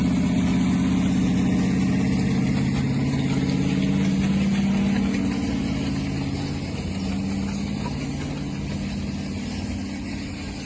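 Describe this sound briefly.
Linn half-track tractor's engine running while hauling a freighting caboose on sleigh runners.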